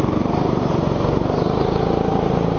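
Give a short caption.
Petrol go-kart engine running hard, heard from the driver's seat, its pitch rising and falling as the kart accelerates and brakes through the corners.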